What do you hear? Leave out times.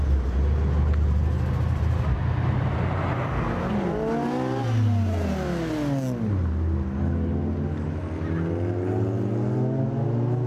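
Car engines revving and pulling away one after another, their pitch climbing and falling with each rev and gear change.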